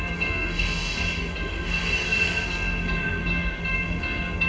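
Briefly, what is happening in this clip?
GTW GP38-2 diesel-electric locomotive, with its 16-cylinder two-stroke EMD engine, approaching at the head of a freight train.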